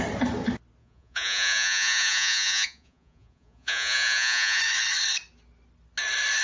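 A cockatiel giving three long, harsh, rasping calls, each about a second and a half, with short silent pauses between them. They are preceded by about a second of other sound with short pitched glides.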